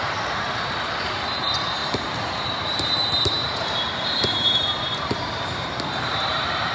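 Many-court volleyball tournament hall: a steady din of players and spectators talking, with scattered sharp slaps of balls being hit and bouncing on several courts, and a few brief high tones.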